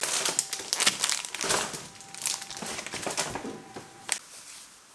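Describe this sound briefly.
Crinkling and rustling of plastic packaging and a wet cleaning sheet being handled and fitted onto a flat-head mop, with scattered clicks.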